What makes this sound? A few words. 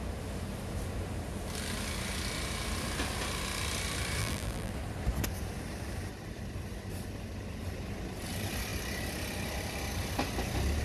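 bagging hopper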